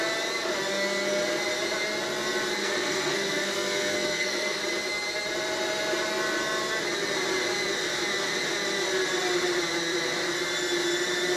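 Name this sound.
kart engine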